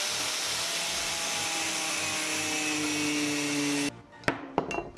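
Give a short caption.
DeWalt angle grinder spinning up and grinding a steel gear shift lever.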